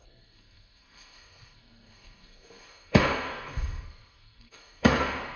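Two loud, sudden thuds about two seconds apart, each followed by a smaller second knock.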